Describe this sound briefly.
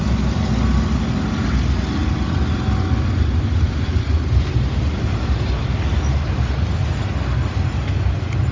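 Double-stack container train rolling past: a steady, loud rumble of the well cars' steel wheels on the rails.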